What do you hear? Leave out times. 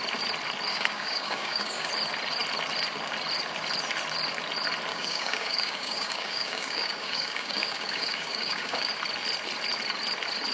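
Steady insect chirping, a fast even pulse high in pitch, over a faint wash of outdoor background noise, with a few faint clicks.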